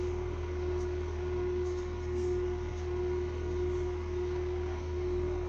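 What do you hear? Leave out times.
Steady hum of a stopped train's engine or onboard equipment, a constant mid-pitched tone over a low drone.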